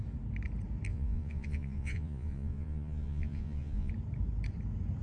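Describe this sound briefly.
Light clicks and taps of small die-cast toy cars being picked up, turned in the hand and set down on a wooden bench, scattered irregularly over a steady low rumble.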